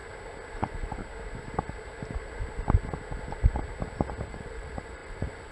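Muffled rush of stream water heard through an underwater camera, with frequent irregular low thumps and a few sharper clicks.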